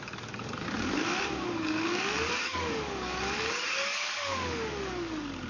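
Isuzu 4HL1 four-cylinder diesel engine, freshly fitted with four new injectors, running and being revved: the revs climb in a few swells, then fall back toward idle near the end.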